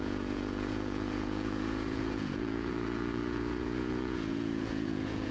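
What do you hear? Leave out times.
Yamaha dirt bike engine running steadily under way, its pitch rising and falling a little with the throttle.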